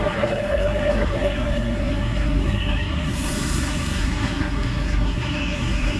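Metro train at the platform: a steady low rumble with an electric whine that fades out about two and a half seconds in as it comes to rest. A short hiss of air follows about three and a half seconds in, then a faint high steady tone.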